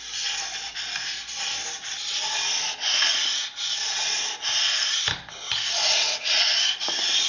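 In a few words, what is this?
whetstone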